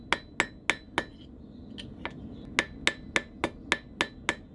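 A blacksmith's rounding hammer strikes a red-hot bar on an anvil in a steady rhythm, about three blows a second, each with a short metallic ring. The blows thin out briefly about a second in, then pick up the same pace again.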